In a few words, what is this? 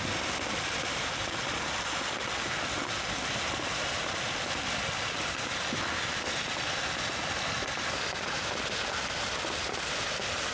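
frying food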